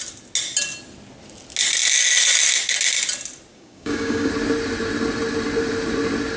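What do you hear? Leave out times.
Wooden spoon stirring in a glass bowl.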